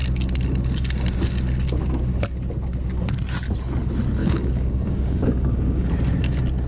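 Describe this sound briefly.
A Honda outboard motor runs steadily at slow trolling speed, a low even drone.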